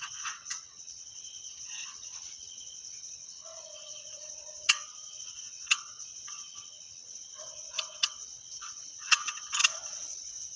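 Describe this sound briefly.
Steady high-pitched chirring of crickets. Over it, scattered sharp clicks and short metallic knocks from a portable butane gas stove and its canister being handled.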